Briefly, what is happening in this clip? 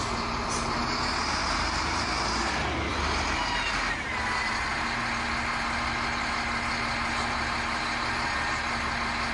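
SHANTUI L55-B5 wheel loader's diesel engine running as the machine is driven, its note rising and falling.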